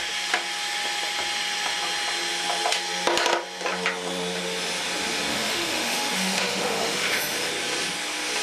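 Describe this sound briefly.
Electric heat gun blowing steadily, a hiss with a steady whine. A few sharp wooden clicks and knocks come from the strip being set into the groove.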